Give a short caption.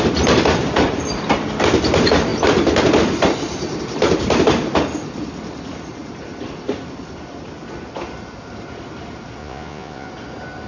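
Iyotetsu 610 series four-car electric train pulling out and passing close by.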